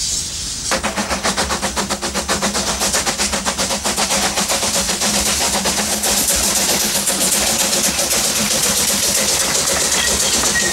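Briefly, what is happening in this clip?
Narrow-gauge steam train, the Jung 0-6-2 well-tank locomotive Graf Schwerin-Löwitz hauling its carriages: steam hissing.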